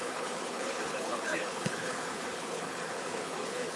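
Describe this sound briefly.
A dense swarm of flying insects buzzing around the microphone, a steady hum.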